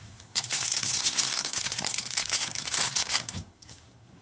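A trading-card pack wrapper being torn open and crinkled: a dense run of crackling from about half a second in, lasting about three seconds.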